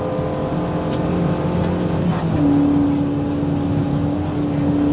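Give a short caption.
Mitsubishi Colt Lancer A73 rally car's 1882 cc Saturn 4G32 inline-four engine running under hard acceleration, heard from inside the cabin.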